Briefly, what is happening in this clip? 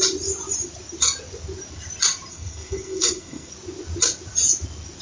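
Metal spatula scraping and tapping against a metal pan while thick fried masala paste is stirred.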